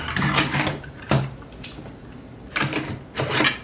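Sharp plastic clicks and knocks as a Byrna SD pepperball launcher is drawn out of a 3D-printed under-desk holster and handled, a cluster near the start and another about three seconds in.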